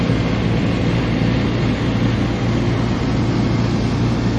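John Deere combine harvester's engine running steadily under load while cutting a crop, a constant low drone with no change in pitch.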